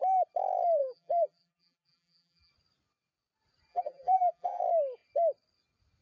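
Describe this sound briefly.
Spotted dove cooing.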